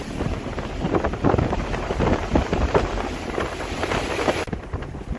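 Wind buffeting the microphone over the low rumble of a moving vehicle, heard from inside its open-windowed passenger cab; the hiss thins out near the end.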